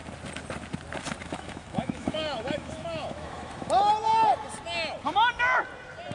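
Several voices shouting and yelling wordlessly during a flag football play, starting about one and a half seconds in. The shouts are loudest around the middle, ending in one long, high yell near the end.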